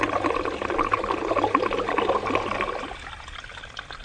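Water being poured into a camp shower's reservoir, a steady pouring that stops about two and a half seconds in.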